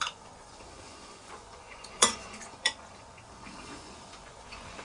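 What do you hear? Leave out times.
Cutlery clicking against a dish of orzotto a few times as a spoonful is taken to taste.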